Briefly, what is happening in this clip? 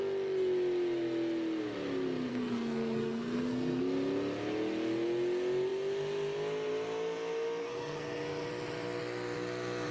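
Modified pulling tractor's engine at full throttle dragging the weight sled.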